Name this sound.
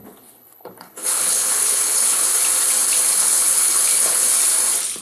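water tap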